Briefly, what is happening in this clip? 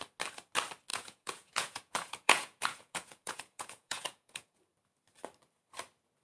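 Tarot cards slapping together in a hand shuffle.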